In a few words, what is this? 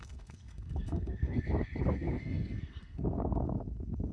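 horse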